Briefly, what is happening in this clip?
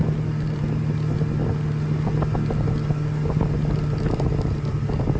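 Snowmobile engine running at a steady speed, heard from on board while towing a skier: one constant drone under the rushing noise of the ride.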